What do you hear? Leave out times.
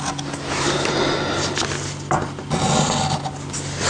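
A pencil drawing lines on notebook paper: the tip scratches across the paper in several separate strokes, with a few light ticks in between.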